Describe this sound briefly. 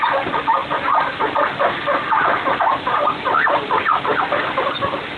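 Guinea pig squeaking.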